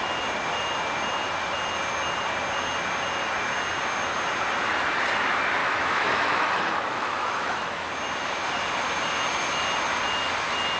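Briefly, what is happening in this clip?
Construction-site machinery noise with a warning beeper pulsing evenly at a high pitch.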